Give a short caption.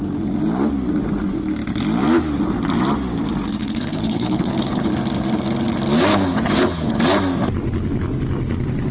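Carbureted Ferrari Dino V6 in Lancia Stratos cars, revved repeatedly in short blips, the pitch rising and falling with each.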